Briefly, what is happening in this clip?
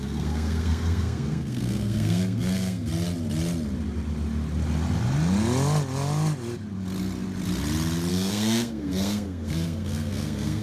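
Several demolition-derby cars' engines running and revving at once, each rising and falling in pitch as the cars accelerate, back up and turn in mud.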